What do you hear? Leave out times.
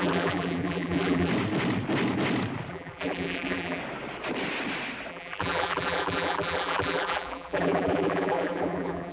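Heavy gunfire.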